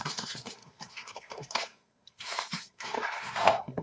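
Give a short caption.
Cardboard hockey card boxes being torn open and foil card packs tipped out and handled: a run of short, irregular rustling, scraping and tearing noises with brief pauses between them.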